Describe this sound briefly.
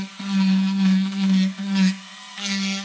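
Handheld Dremel rotary tool running at a steady high speed, its bit grinding into juniper wood to carve out deadwood, with grinding noise shifting as the bit bites. The motor cuts out for three short pauses.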